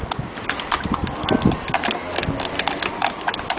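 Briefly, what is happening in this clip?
Scattered light clicks and knocks at irregular intervals: handling noise from hands and camera moving around a wooden sewing-machine cabinet and its drawer. The sewing machine is not running.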